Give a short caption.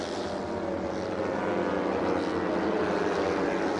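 Racing motorcycle engines at high revs, several bikes passing one after another, their pitch repeatedly sliding down and climbing again through gear changes.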